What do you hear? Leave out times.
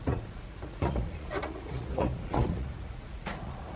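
A series of irregular knocks and clicks, about fifteen to twenty of them, as the cap is worked loose on the pickup's bed.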